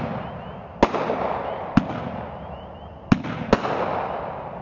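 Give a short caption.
AFW 'Unleashed' 16-shot 200-gram repeater cake firing.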